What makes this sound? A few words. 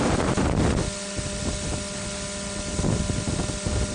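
wind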